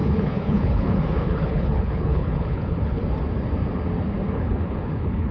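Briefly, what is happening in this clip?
Emirates Boeing 777 airliner's jet engines on landing approach: a steady rumble and hiss as the twin-engine jet flares over the runway, the hiss slowly fading as it moves away.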